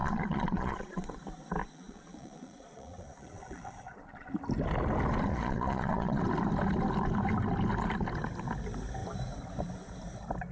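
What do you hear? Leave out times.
Scuba diver breathing underwater through a regulator.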